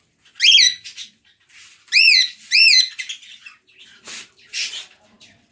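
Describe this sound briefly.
Cockatiel chirping.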